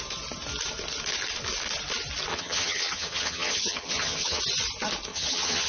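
Gift wrapping paper rustling and crinkling as it is pulled and torn open by hand, in irregular crackling handfuls, loudest near the end.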